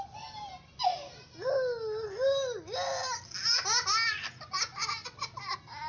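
A young girl laughing hard in a high-pitched voice: long squealing glides at first, then quick bursts of giggles.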